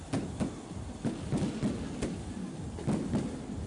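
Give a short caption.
Aerial firework shells bursting overhead.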